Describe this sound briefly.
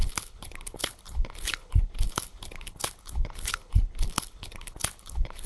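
Exaggerated wet chewing and crunching of a sandwich, bite after bite. The crackling crunches come in a steady rhythm.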